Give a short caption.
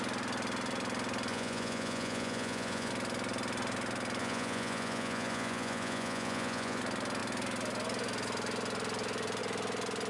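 Engine of a wooden longtail river boat running steadily under way, heard from on board.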